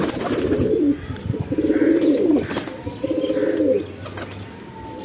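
Domestic pigeons cooing, several low cooing phrases one after another with short gaps between, and a few sharp clicks.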